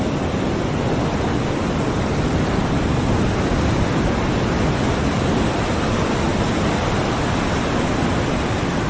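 Ocean waves washing against a shore: a steady rushing surf that swells a little about four seconds in.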